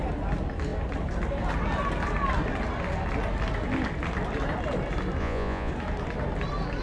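Indistinct voices of players and spectators chattering and calling out across an outdoor softball field, over a steady low background noise.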